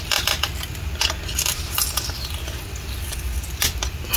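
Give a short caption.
Scattered light clicks and taps.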